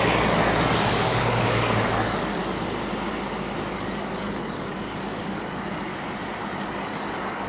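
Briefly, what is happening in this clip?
Turbofan engines of an Embraer 175 and a Boeing 747-400 freighter running at taxi power: a steady high-pitched whine over a rushing noise that swells and fades several times.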